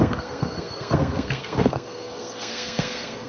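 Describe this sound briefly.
Upright vacuum cleaner running with a steady whine while its hose, fitted with a red plastic cup as a nozzle, sucks up deflated balloons, styrofoam chunks and coins from carpet. Repeated sharp crackling and rattling bursts come as the pieces are pulled up the hose.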